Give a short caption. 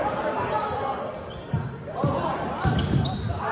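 Volleyballs being struck and bouncing on a hardwood gym floor, with players shouting and chattering in the echoing hall.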